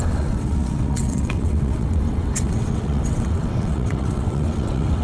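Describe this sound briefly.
Rattling and clicking.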